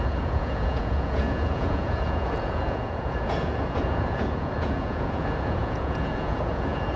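Freight train rolling past, a steady rumble of wheels on rail with scattered clicks from the rail joints and a thin, steady high-pitched wheel squeal.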